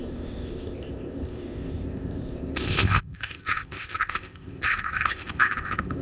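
A largemouth bass thrashing free while held at the kayak, its lure's hooks and body rattling and scraping against the plastic hull and the angler's gear. The bout of sharp, irregular clattering starts about three seconds in.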